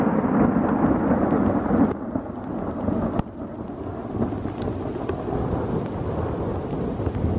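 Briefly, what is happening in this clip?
Thunderstorm.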